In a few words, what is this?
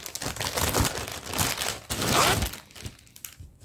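plastic bag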